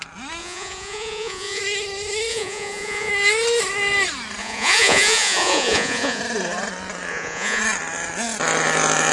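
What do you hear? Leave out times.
Nitro RC monster truck's small glow-fuel engine revving up and down as the truck drives.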